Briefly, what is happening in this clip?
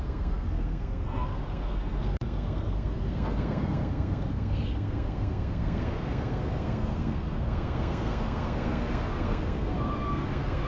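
Car driving along a highway: steady road and engine noise, heaviest at the low end.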